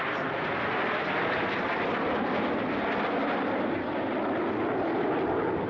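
Formation of Aermacchi MB-339 jet trainers flying over, their Rolls-Royce Viper turbojets making a loud, steady rushing jet noise.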